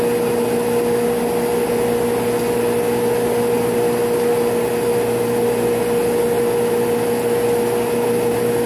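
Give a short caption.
Steady hum of running machinery in a ship's refrigeration machinery space: a constant drone with one clear steady tone, unbroken throughout.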